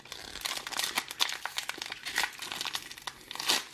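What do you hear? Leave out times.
Foil wrapper of a Pokémon trading card booster pack being torn open and crinkled by hand.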